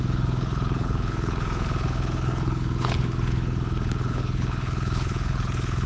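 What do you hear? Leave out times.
A small engine running steadily at an even pitch.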